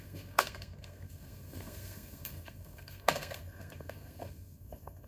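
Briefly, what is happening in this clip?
Irregular sharp clicks and light knocks of hands handling a scooter's plastic handlebar cover, switch and wiring connectors, over a steady low hum.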